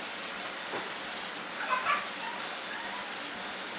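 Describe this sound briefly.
Steady high-pitched insect drone, like crickets or cicadas.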